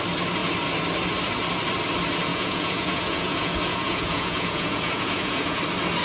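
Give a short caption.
Sawmill band saw running steadily as a log carriage feeds a coconut-wood log past the blade.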